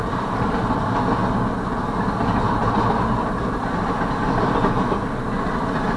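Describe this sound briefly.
Double-stack intermodal freight cars rolling past on the rails: a steady rumble of steel wheels with some clickety-clack over the rail joints, heard from inside a parked vehicle.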